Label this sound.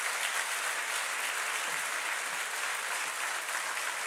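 applause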